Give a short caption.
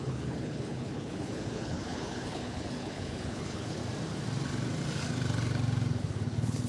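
City street traffic.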